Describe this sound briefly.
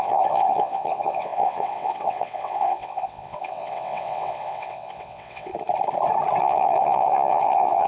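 A scuba diver's breathing through a regulator, heard underwater: a short hiss on each inhale.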